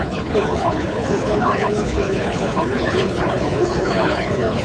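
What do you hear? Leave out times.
Chatter of many people talking at once among diners and passers-by, overlapping voices with no single clear speaker.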